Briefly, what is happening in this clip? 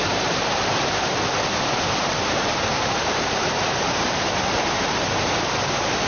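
A seasonal stream rushing over rocks: a steady, unbroken rush of flowing water.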